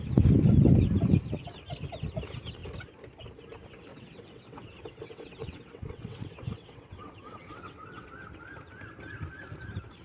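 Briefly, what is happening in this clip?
Young chickens and quail chicks peeping and cheeping in a wire-mesh cage, many quick high chirps throughout.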